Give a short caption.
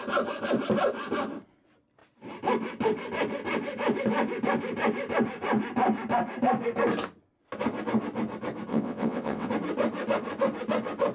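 Coping saw cutting a curve into a wooden board by hand: a steady run of quick back-and-forth strokes, stopping briefly several times.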